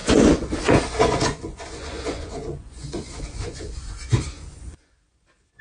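Wooden quarter-round trim being slid and set against the metal fence and table of a Hikoki sliding mitre saw: light knocks and rubbing, loudest about half a second in. The sound cuts off suddenly, then two short steady high tones follow, the second longer.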